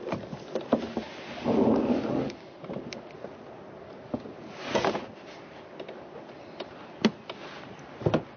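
Handling noises in a kayak as a freshly caught crappie is netted and lifted out of the landing net: a scraping rustle about one and a half seconds in, then scattered knocks and sharp clicks on the hull.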